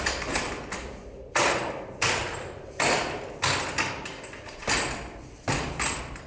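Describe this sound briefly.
Hands and forearms striking the wooden arms and trunk of a Wing Tsun wooden dummy (mook yan jong): a run of sharp wooden knocks at an uneven pace, each ringing briefly.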